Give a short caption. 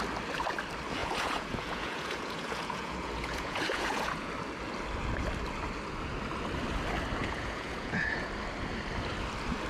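Shallow river running over stones, with splashes from a hooked trout thrashing in the water near the bank. Low gusts of wind hit the microphone now and then.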